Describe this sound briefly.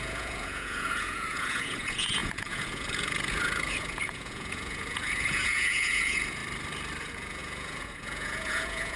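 Go-kart engine running as the kart is driven around the track, heard from onboard.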